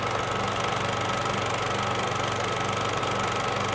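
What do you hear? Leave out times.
Film projector running: a few clicks as it starts.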